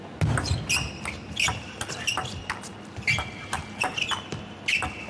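Table tennis rally: sharp clicks of the ball off the bats and the table, a quick run of them near the end, mixed with high squeaks of players' shoes on the court floor.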